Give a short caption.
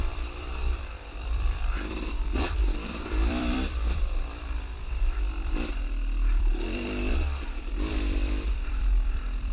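Dirt bike engine revving up and down again and again as it is ridden hard along a singletrack trail. Over it lie a constant low rumble and frequent knocks and rattles from the bike over rough ground.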